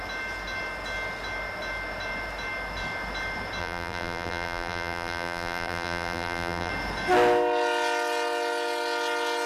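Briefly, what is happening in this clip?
Air horn of a Buffalo & Pittsburgh freight train's lead EMD SD45-2 locomotive, sounding a chord in the grade-crossing pattern: long, long, short, long.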